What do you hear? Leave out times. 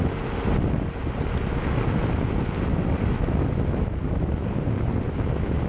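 Heavy wind buffeting on the microphone of a GoPro mounted by the wheel of a moving e-scooter, over a steady road rumble.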